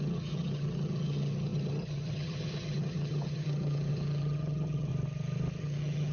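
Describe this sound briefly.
Small motorcycle with a sidecar riding along a dirt track, its engine running steadily with a few shifts in engine speed along the way.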